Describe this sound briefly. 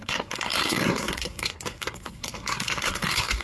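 Clear plastic bakery wrapper crinkling and rustling in irregular bursts as hands pull a crumble bar out of it. A few light clicks and knocks are heard among the rustling.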